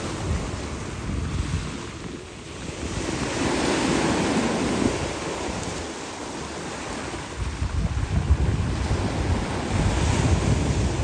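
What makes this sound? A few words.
sea waves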